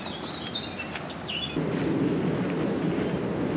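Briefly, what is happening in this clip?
Woodland songbirds chirping and twittering in quick short calls.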